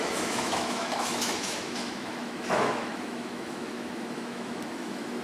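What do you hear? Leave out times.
Berlin U-Bahn train's sliding doors closing.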